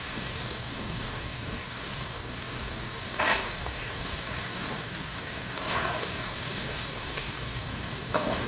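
Wagyu ribeye steaks and vegetables sizzling steadily on a hot Blackstone flat-top griddle, with a few brief scrapes and clinks of a metal spatula as the vegetables are scooped off into a steel bowl.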